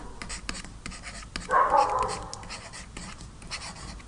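Handwriting strokes: a pen tip scratching and tapping on a writing surface in short, quick strokes.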